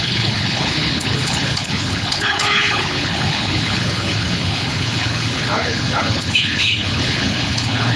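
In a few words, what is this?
traffic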